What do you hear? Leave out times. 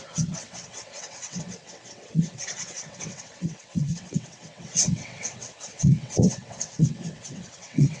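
Paintbrush strokes on a stretched canvas, dabbing and scrubbing on acrylic paint.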